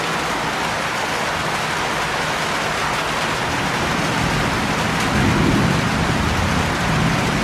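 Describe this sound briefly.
Steady rain falling, with two low rolls of thunder.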